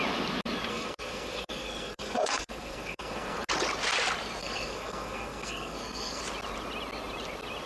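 A golf shot: a club strikes the ball with a short, sharp crack about two seconds in, and about a second and a half later the ball splashes into a pond with a brief, softer splash. Faint outdoor background noise between.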